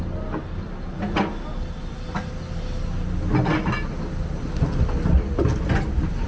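Excavator's diesel engine running steadily under load, with irregular metallic clanks and knocks, about half a dozen, as it works.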